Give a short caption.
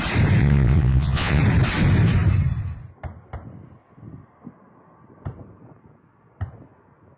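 57 mm S-60 automatic anti-aircraft gun firing in rapid bursts, very loud and clipping.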